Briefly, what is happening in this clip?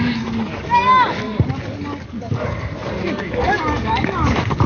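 Players' voices shouting short calls across the pitch, a few times, with a few sharp knocks of the football being kicked in between.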